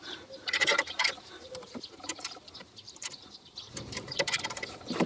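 Irregular small clicks, taps and light scraping as a clear plastic eye shield and its small mounting screw are handled and fitted onto a bench grinder's metal guard bracket. The sharpest clicks come about half a second in and again near the end.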